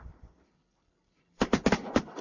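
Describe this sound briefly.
Aerial firework shells bursting.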